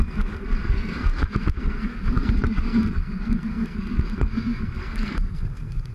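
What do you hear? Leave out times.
Wind rumbling and buffeting on the microphone of an action camera carried by a runner, with scattered knocks and scrapes from the camera being jostled.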